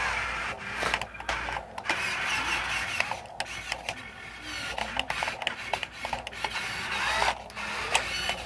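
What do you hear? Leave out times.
Electric drive motor and gearbox of an RC model wheel loader whirring in short start-stop runs as it drives, with brief pauses and scattered clicks.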